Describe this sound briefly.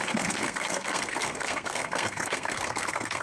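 Crowd applauding.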